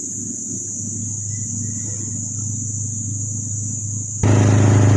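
Steady low drone of a riverboat engine, a fuel-transport boat passing on the river, faint at first and jumping suddenly much louder near the end. A constant high buzz of insects runs underneath.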